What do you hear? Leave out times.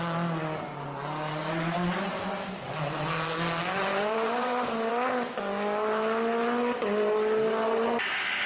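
Race-prepared hillclimb cars under hard acceleration, engines revving up and dropping back through gear changes as successive cars pass in cut-together shots.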